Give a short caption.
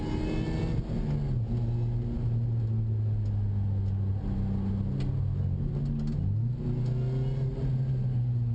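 Opel Speedster's mid-mounted four-cylinder engine driven hard, heard from inside the cabin: the revs hold steady for stretches.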